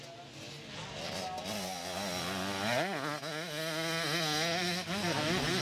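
Vintage twin-shock motocross bike's single-cylinder engine being ridden hard on a dirt track, its note rising and falling with the throttle and a sharp rev about halfway through. It grows louder as the bike approaches.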